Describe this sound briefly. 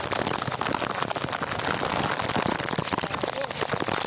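Heavy downpour, with raindrops striking the phone's microphone as a dense, steady crackle of small hits over a rushing hiss.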